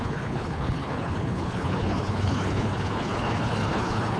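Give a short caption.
Road traffic noise.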